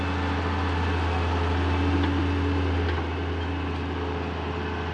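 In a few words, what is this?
motor grader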